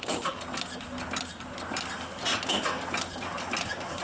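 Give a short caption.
1910 Blackstone oil engine running steadily, its governor recently sorted: a continuous rapid mechanical clatter of clicks and knocks.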